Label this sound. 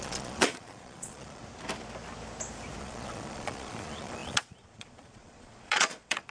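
printer casing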